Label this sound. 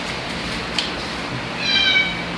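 cat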